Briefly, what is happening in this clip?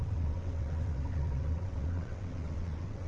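Steady low engine drone, even in pitch.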